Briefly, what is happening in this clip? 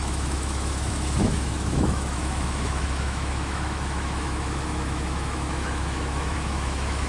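Porsche Boxster door being unlatched and swung open.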